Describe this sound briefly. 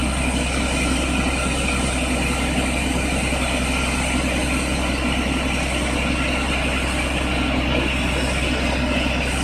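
Diesel engine of a Vredo VT 4546 self-propelled slurry applicator running at a steady low speed.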